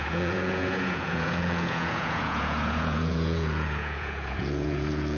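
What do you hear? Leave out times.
Peugeot 106 rally car's four-cylinder engine revving hard through the gears, pitch climbing and dropping with short lifts between shifts.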